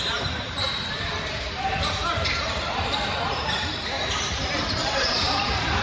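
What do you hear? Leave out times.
Basketball game in a large echoing gym: a ball bouncing on the hardwood floor amid the steady chatter and shouts of players and spectators, with a few short high squeaks.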